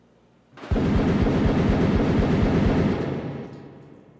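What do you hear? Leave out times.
A short laugh.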